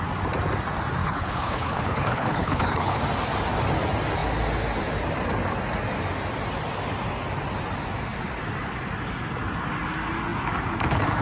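Road traffic: cars driving past one after another, a steady tyre and engine noise that swells a little as each one goes by.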